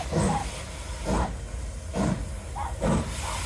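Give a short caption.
FS Class 640 steam locomotive pulling away.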